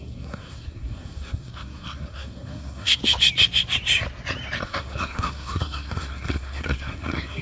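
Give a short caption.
An American Bully dog panting with quick, rhythmic breaths.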